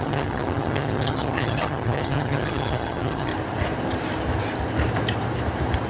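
Eating sounds: chewing, and fingers working rice and curry on a plate, with light clicks and soft knocks, two of them louder about two seconds in.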